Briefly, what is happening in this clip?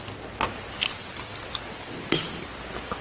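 Close-miked ASMR mouth sounds of sipping and gulping a drink from a glass mug.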